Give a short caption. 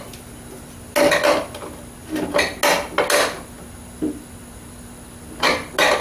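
Screwdriver clicking and scraping against the sheet-metal junction box of a Phase-A-Matic static phase converter as the terminal screws are tightened down. The short metallic clinks come irregularly.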